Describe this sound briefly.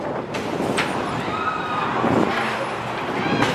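Riders screaming on a steel roller coaster.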